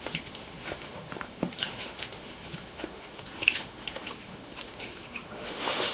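Close-miked eating sounds of people eating by hand: chewing, with scattered small crunches and clicks of crisp fried food. There is one sharp click about three seconds in, and a denser crunching rustle for about a second near the end.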